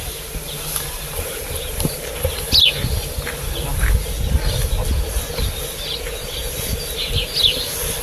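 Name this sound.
bird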